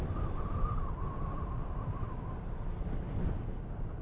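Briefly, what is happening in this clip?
Wind buffeting the microphone while riding a maxi-scooter, with the engine's steady drone underneath.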